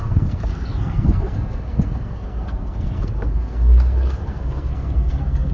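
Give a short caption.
Low rumbling harbourside ambience: wind buffeting the microphone.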